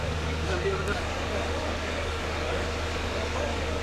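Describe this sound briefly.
A vehicle engine idling steadily: a constant low drone.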